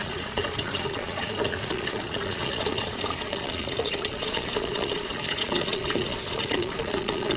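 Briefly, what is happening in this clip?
A stream of water pouring from a PVC pipe into a small fish pond, splashing steadily on the surface.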